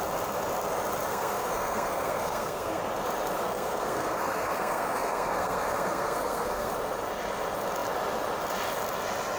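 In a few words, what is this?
gas torch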